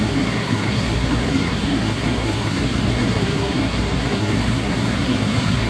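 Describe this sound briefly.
Model trains running on a layout: a steady mechanical hum and rolling noise.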